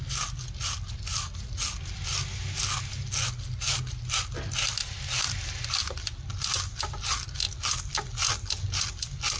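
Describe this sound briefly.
Battery terminal cleaning brush scraped back and forth inside the negative battery cable's terminal clamp.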